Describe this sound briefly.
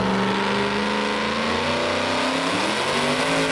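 Modified two-wheel-drive pulling truck's engine under load on a sled pull.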